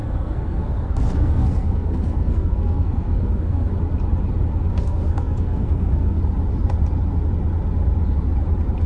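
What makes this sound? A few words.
car interior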